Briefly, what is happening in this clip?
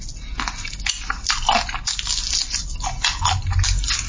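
Crispy fried chicken being bitten and chewed close to the microphone: a steady run of crisp crunches with short pauses between bites.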